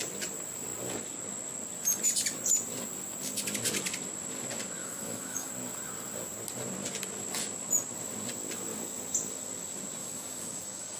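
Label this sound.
hummingbird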